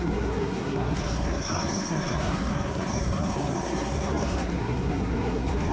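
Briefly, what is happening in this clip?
MBTA Green Line light-rail train running on the track with a steady rumble.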